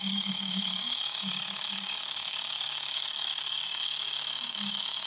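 Xiaomi Mi Portable Electric Air Compressor running as it inflates a tyre toward its set 33 PSI: a steady high whine with a low buzz that comes and goes.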